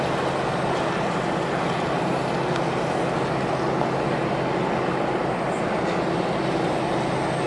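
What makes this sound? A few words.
boat engine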